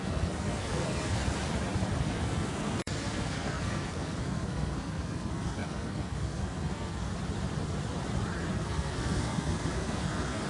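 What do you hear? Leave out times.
Heavy storm surf breaking and washing up the shore, a steady rushing noise with wind.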